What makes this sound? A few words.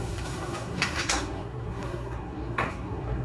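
assembly clicks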